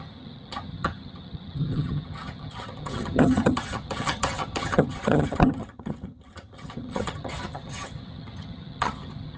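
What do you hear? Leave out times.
Hand ratchet with a 13 mm socket clicking on the radiator support bracket bolts, with irregular metallic clinks and knocks of the tools against the brackets.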